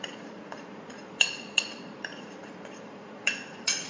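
A metal spoon clinking against a plate and bowl about five times as salt and spices are tipped into a marinade, each clink short with a brief ring.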